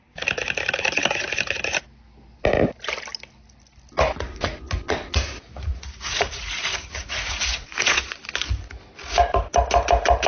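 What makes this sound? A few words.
knife chopping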